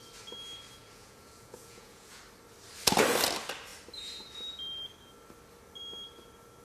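Studio flash heads giving short, high ready-beeps at two slightly different pitches as they recycle. About halfway through, a frame is taken: a sharp burst as the camera shutter and flashes fire, followed about a second later by another round of the ready-beeps.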